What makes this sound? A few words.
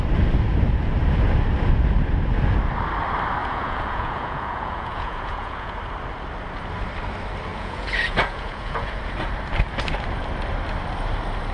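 wind noise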